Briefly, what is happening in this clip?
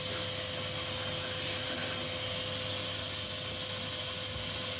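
DeWalt cordless drill running steadily, boring a concealed-hinge cup hole into a kitchen cabinet door; an even whir that holds the same pitch throughout.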